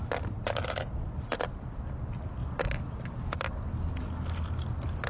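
Scattered sharp clicks and knocks of plastic tackle boxes and lures being handled while searching for a jig, about six in all, over a steady low rumble.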